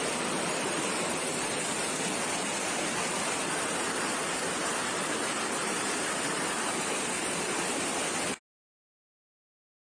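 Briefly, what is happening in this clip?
Fast mountain river rushing over rocks: a steady, loud, even noise of white water.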